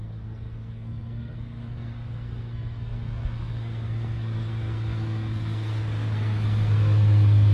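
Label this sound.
car engine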